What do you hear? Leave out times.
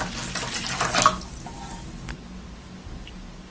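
Hot water poured from a jug into the empty stainless-steel tank of an ultrasonic cleaner, running and splashing in the tank. It comes in three pours.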